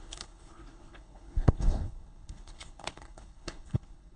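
Paper rustling as a long folded instruction leaflet is unfolded and leafed through by hand, with scattered light crackles and one dull thump about one and a half seconds in.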